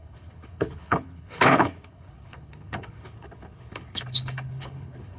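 Large plywood sheet set down onto a wooden sawhorse and a folding work table. Two light knocks, then one loud clatter about one and a half seconds in, and later a few sharper knocks as a person climbs onto the board and lies on it.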